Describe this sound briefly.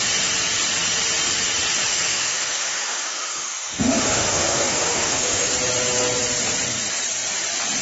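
Corded electric drill boring into a kitchen wall, the motor running loud and steady under load.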